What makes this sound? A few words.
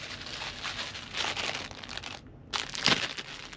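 plastic wrapper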